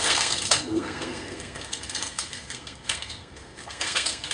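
Light clicks and rustling from hands picking at something small, in three short spells: near the start, about three seconds in, and near the end.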